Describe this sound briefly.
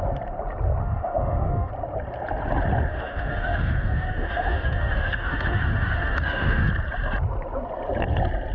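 Water sloshing and gurgling around a camera held at or just under the surface while snorkeling in choppy water.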